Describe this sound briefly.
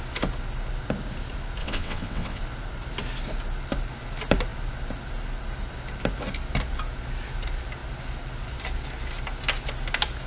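Scattered light clicks and taps of hard plastic gauge-cluster parts, the clear lens and bezel, being handled and fitted together, over a steady low hum.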